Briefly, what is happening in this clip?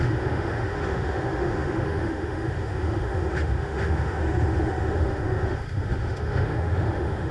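Steady wind and road rumble on an action camera's microphone during a bicycle ride along a paved street.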